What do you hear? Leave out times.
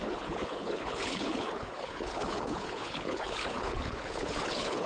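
Steady rushing of a fast-flowing river current over its riffles.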